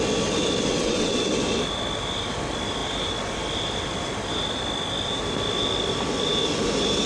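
Night insects, crickets or similar, chirping: a steady high-pitched note pulsing about one and a half times a second. A rushing noise swells up at the start and again near the end.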